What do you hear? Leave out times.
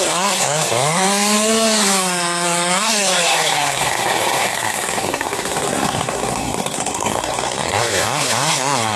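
Ported Husqvarna 550 XP Mark II, a 50 cc two-stroke chainsaw, running at high revs while bucking firewood.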